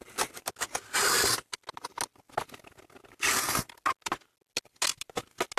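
Hand screwdriver loosening screws in the plastic case of an APC Back-UPS: scattered clicks of tool and plastic, with two short scraping sounds about a second and a half and three seconds in. Near the end comes a quick run of plastic clicks and knocks as the screwdriver is set down and the case is handled.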